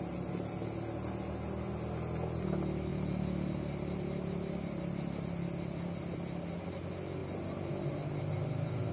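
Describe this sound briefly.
A dense, steady high-pitched chorus of insects chirring in summer woodland.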